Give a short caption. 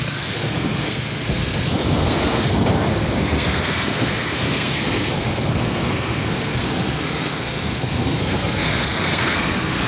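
Steady engine drone and road noise heard from a vehicle moving through street traffic, with no big changes throughout.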